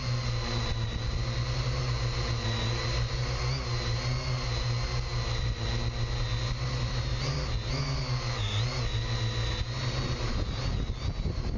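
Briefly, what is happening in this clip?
Parrot AR.Drone 2.0 quadcopter's four electric motors and propellers, heard close up from a camera mounted on the drone: a steady high whine over a low hum. The pitch wavers and dips briefly a few times as the motors speed up and slow down while the drone descends and manoeuvres.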